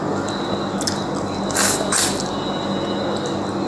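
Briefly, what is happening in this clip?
Close eating sounds: chewing and biting on boiled alimasag (blue swimmer crab), with wet squishes and small clicks as the shell and meat are picked apart by hand.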